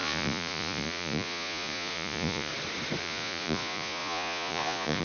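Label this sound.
wind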